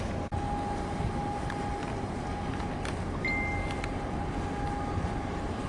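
Waterside ambience: a steady low rumble of ship and boat engines mixed with wind on the microphone, with a thin steady hum over it. The sound drops out for an instant about half a second in, and a short high beep sounds around the middle.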